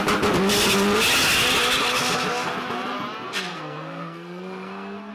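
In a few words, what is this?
race car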